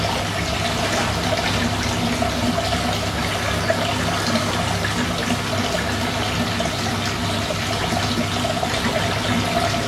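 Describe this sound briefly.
Steady trickle of running water, an even unbroken wash of sound.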